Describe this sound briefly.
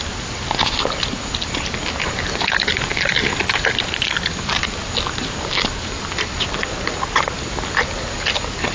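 A miniature horse biting and chewing a banana peel held to its mouth: an irregular run of short chewing clicks.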